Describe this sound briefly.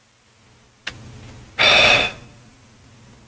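A man sighing.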